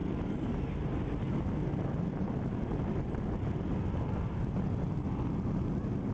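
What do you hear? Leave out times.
Rockwell B-1B Lancer's four jet engines at takeoff power as the bomber lifts off and climbs away.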